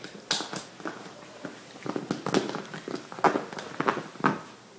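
A small dog gnawing and pawing at a capped plastic juice bottle, trying to get into it: irregular crackles and knocks of plastic, a few at first and then a quicker cluster in the second half.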